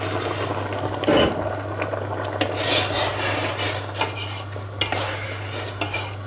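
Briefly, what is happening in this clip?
Hot water poured into a stainless steel pot of vermicelli toasted in oil and tomato paste hisses and sizzles.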